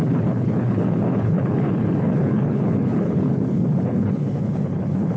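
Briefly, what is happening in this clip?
Steady, deep rumble of an atomic bomb explosion.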